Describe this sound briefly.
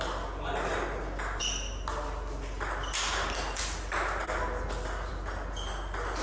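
Table tennis balls clicking off paddles and tables in rallies at more than one table: a steady, irregular stream of short high pings and sharp taps over a low steady hum.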